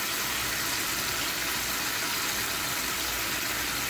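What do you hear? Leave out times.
Chicken wings deep-frying in a pan of hot oil: a steady sizzle.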